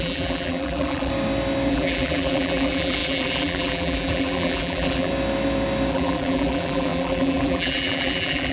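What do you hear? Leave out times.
Abrasive blast cabinet in use.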